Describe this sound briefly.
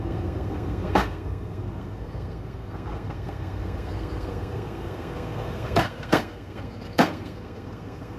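Engine of a small tracked sidewalk snow plow running with a steady low rumble as it passes close by, with a faint steady whine.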